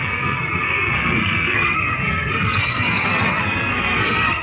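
Motor scooter engines running as riders roll onto a vehicle ferry, growing gradually louder, with a steady thin high-pitched whine over the engine noise.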